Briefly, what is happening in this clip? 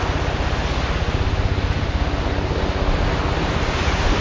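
Small waves washing up onto a sandy beach, a steady hiss of surf, with wind buffeting the action camera's microphone.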